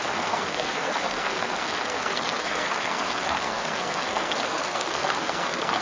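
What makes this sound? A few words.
stream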